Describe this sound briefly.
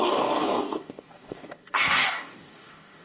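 Loud slurping of tea from cups: one long slurp.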